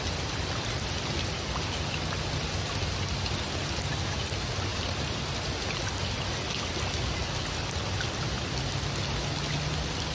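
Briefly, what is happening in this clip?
Steady rain falling on water and ground, an even hiss.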